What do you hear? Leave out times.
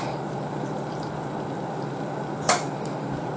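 Chopsticks lifting ramen noodles out of the broth, with faint wet dripping sounds.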